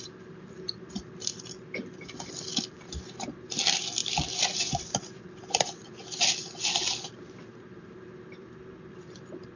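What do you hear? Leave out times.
Rustling of a waterproof sheet and bedding in irregular short bursts, over a steady low hum.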